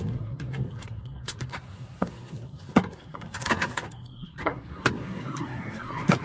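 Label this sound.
motorcycle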